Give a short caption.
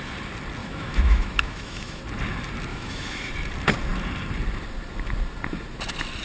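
Wind rumbling on the microphone, with scattered clicks and knocks.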